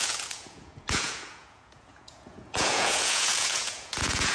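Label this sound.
fireworks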